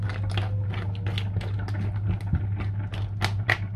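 Mussel shells clicking and clattering against each other and the pan as they are stirred in sauce with a spatula. The clicks come irregularly, with two louder clacks near the end, over a steady low hum.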